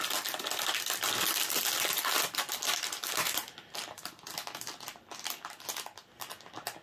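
Thin plastic crinkling and rustling as small bags of diamond-painting drills are handled. It is dense for about four seconds, then thins out to scattered crackles.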